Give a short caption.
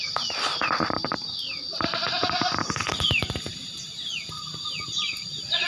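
Thin plastic sheeting of a small homemade hot-air balloon rustling and flapping in irregular bursts, the biggest late on, over a steady high drone and repeated short descending chirps.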